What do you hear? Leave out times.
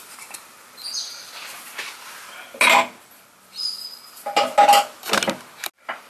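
Kitchen dishware being handled: short clinks and knocks of glass bowls and a utensil.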